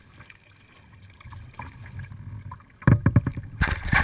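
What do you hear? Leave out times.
Kayak paddling close to the bow deck.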